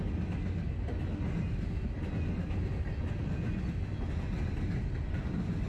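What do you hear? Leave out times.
Empty steel coal hopper cars of a freight train rolling past close by, their wheels clattering over the rail joints in a steady rhythm.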